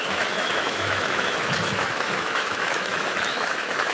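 Live stand-up audience applauding steadily in response to a punchline.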